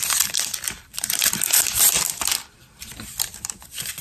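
Paper packet of sticker frames being opened and handled: dense crinkling and crackling for the first two and a half seconds, then fainter rustling as the stickers are pulled out.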